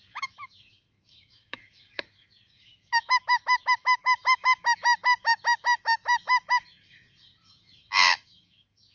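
Indian ringneck parrot calling: a short call about half a second in, then a long run of about twenty identical sharp notes at roughly five a second, and a loud harsh screech near the end.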